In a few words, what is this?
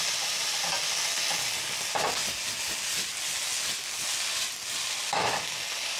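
frying pan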